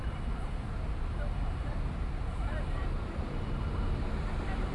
Zhongxiao W. Rd., Taipei - walking in the Street
From Control Yuan to Taipei Station, Binaural recordings, Sony PCM D50 + Soundman OKM II